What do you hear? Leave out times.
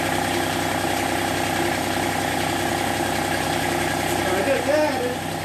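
Massey Ferguson GC1723E tractor's three-cylinder diesel engine idling steadily.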